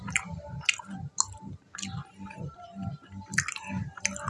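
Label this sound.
chewing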